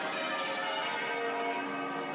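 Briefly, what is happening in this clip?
Change ringing on St Paul's Cathedral's ring of twelve bells, rung half-muffled: a continuous stream of struck bell notes.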